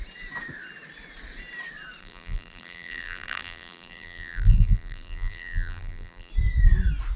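A bird repeats a short, downward-sliding whistle every second or so, with fainter high chirps from other birds. Low rumbles come about halfway through and again near the end.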